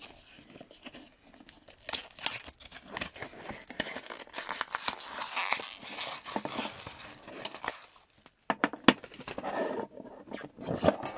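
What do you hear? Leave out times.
Hands unpacking a toy clay kit: rustling, scraping and tearing of the cardboard packaging and a metal tin being handled.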